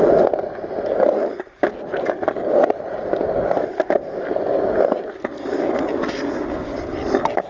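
Skateboard wheels rolling over concrete, a steady rumble broken by sharp clicks and clacks from the board and the pavement joints. The rolling cuts out briefly just under one and a half seconds in and comes back with a sharp clack.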